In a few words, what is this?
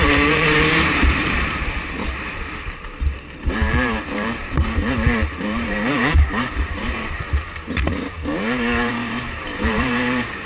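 dirt bike engine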